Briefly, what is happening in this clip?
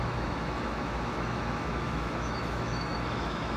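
Steady outdoor background hum and hiss, even throughout, with no distinct events.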